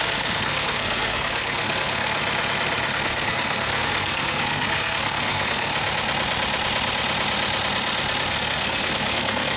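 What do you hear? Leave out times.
Nissan Figaro's 1.0-litre turbocharged four-cylinder engine idling steadily, heard close up over the open engine bay.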